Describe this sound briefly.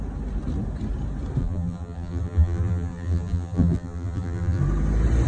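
Four-wheel-drive vehicle's engine running with a steady low rumble, heard from inside the cabin.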